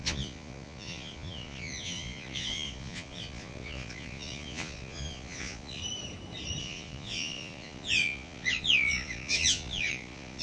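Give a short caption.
Birds chirping and calling.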